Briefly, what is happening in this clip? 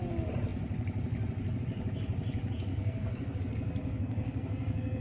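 A motor running steadily with a fast, low chugging.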